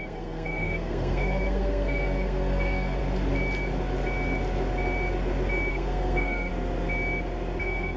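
Concrete mixer truck reversing: its back-up alarm beeps one steady tone at a little under two beeps a second over the running diesel engine.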